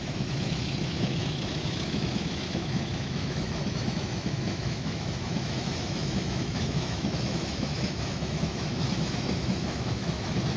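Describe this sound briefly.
Container freight train's loaded flatcars rolling past: steady, loud wheel-and-rail noise with no break.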